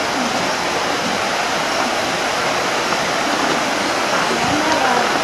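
Steady rush of flowing river water, an even hiss throughout.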